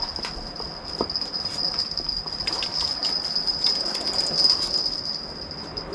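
Scattered light clicks and knocks of fishing tackle as a hooked sea bass is reeled in and lifted out at the rod stand, over a steady high-pitched whine that runs throughout.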